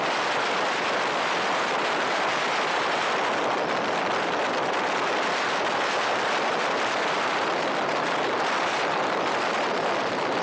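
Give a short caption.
Wind rushing over the microphone of a camera held out the window of a moving car, a Scion xB, along with road noise.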